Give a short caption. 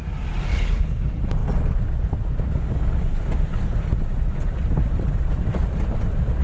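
Low road rumble and wind buffeting the microphone inside a small moving car with a window open, with a few sharp knocks from the car jolting over the road.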